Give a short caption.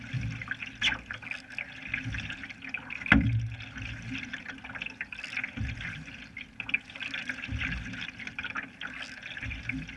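Canoe paddle strokes: a single-blade paddle dipping and pulling through lake water in repeated strokes, with splashing and water swishing past the hull.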